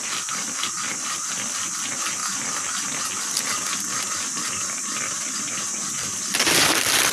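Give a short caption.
Dry leaves crackling and small stones shifting as hands feel among the rocks of a dry streambed for crabs, with a steady high hiss underneath.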